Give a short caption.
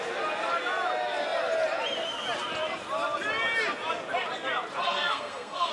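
Players' voices shouting and calling across a football pitch, overlapping and not clearly worded.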